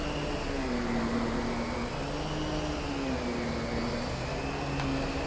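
Miele Complete C3 Brilliant canister vacuum running, its electric powerhead pushed back and forth over carpet as it picks up pet hair. The steady motor hum sags and rises slightly in pitch every second or two.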